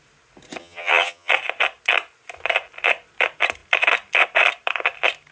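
An Olson MK160 amplified CB microphone heard through a mic tester's small speaker: scratchy, distorted bursts of noise with no low end, coming and going two or three times a second like garbled speech. The output is badly garbled because the mic doesn't suit the adapter it is plugged through.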